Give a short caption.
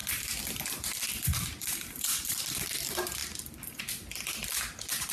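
Foil trading-card pack wrapper being torn open and crinkled by hand.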